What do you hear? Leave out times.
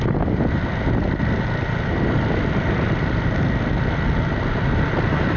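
Motorcycle riding along a road: engine running and wind on the microphone in a steady low rumble.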